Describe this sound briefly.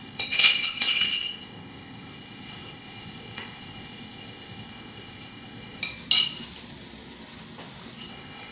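Oil sizzling steadily under tuna-and-egg patties frying in a pan, broken by repeated bursts of a spoon clinking and scraping against a dish as more of the mixture is scooped into the pan.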